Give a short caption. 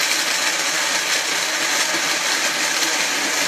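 Countertop blender running steadily at full speed, puréeing whole tomatoes.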